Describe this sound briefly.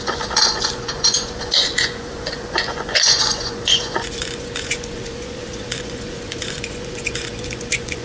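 Potassium alum crystals tipped out of a glass beaker onto paper.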